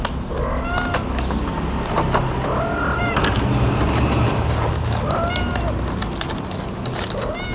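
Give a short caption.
Tuxedo cat meowing over and over, a dozen or so calls that each rise and fall in pitch.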